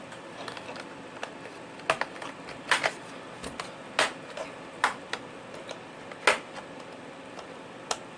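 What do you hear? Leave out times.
Plastic snap clips of a Lenovo 80XV laptop's case clicking as a flat screwdriver pries along the seam, a scattering of sharp irregular clicks.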